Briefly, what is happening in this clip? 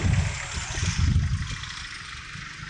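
Wind buffeting the microphone over road and traffic noise from a moving vehicle.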